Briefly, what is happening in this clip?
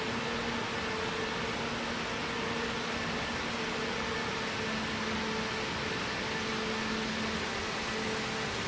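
Water rushing over a shallow rock cascade and small waterfall, a loud, steady wash of noise close to the microphone, with faint steady humming tones underneath.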